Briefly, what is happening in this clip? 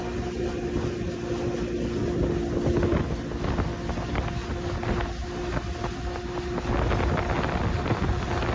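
A 60 hp outboard motor running at a steady cruising speed while it tows a banana boat, a constant drone over the rush of the wake. Wind buffets the microphone.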